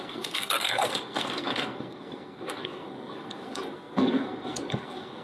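Spiral-coil snack vending machine dispensing: clicks as the selection button is pressed, then a steady mechanical run as the coil motor turns, and a low thud about four seconds in as the packet drops into the tray, with a second knock soon after.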